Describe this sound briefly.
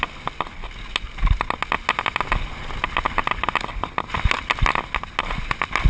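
Mountain bike rattling fast down a rough dirt and rock trail, close to the bike: a dense, irregular clatter of chain, frame and tyres over bumps and stones.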